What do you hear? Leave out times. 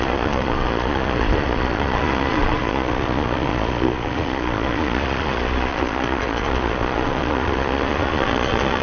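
Heavy diesel earthmoving machinery running steadily with a continuous rattling clatter.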